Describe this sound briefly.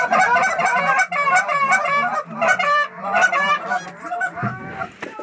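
Goose calls blown hard by hunters.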